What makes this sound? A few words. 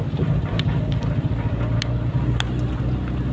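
car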